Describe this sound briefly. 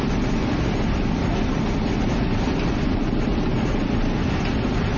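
Steady engine and tyre rumble heard from inside a bus running along a concrete guided busway.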